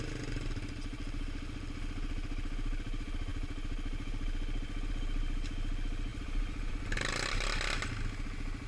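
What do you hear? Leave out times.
Suzuki LT-Z400 sport quads, their single-cylinder four-stroke engines running steadily at low revs while riding slowly over a forest trail.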